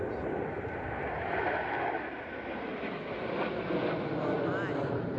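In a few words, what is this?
jet aircraft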